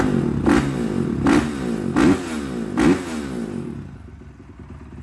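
Honda CRF 450R's single-cylinder four-stroke engine revved in five quick throttle blips, each rising and falling sharply, then dropping back to a quieter idle about three and a half seconds in. The revs climb and fall very fast.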